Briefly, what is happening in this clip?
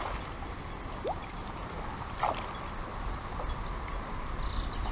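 A hooked asp splashing at the water surface several times as it is played in close, over a steady low rumble.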